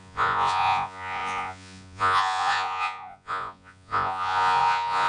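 A group of domestic geese honking loudly in three bouts of about a second each, separated by short pauses.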